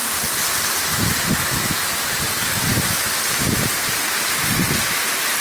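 Heavy rain falling steadily on the street and rooftops, a dense even hiss, with scattered brief low bumps.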